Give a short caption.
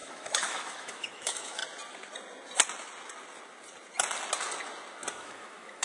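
Badminton rackets striking a shuttlecock in a practice rally.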